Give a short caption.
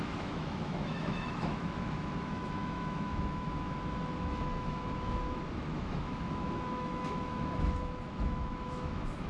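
Melbourne tram running on its street tracks: a low rolling rumble with a steady electric whine.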